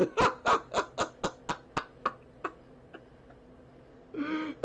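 A man laughing: a run of quick bursts, about four a second, fading out over the first three seconds, then a short pitched burst and more laughter near the end.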